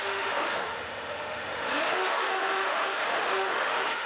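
Electric hand blender running in a bowl of pancake batter, a steady motor whine over the churning of the batter; the motor's pitch climbs about two seconds in.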